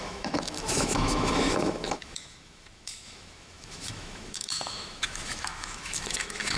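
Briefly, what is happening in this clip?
Steel screwdriver blade scraping and prying inside a plastic circuit breaker housing, a dense run of scratchy clicks and scrapes as black debris is knocked out.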